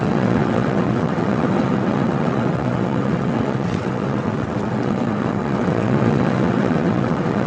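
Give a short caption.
Steady road and engine noise inside a moving car.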